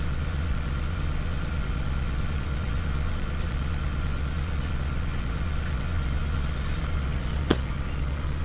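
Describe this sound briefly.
Motorhome engine running steadily at low revs while the vehicle creeps forward during slow parking manoeuvres.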